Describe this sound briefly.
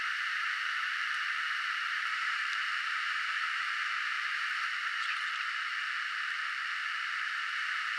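Steady rushing hiss of jet airliner cabin noise, the airflow and engines heard inside the cabin during descent, with little low rumble.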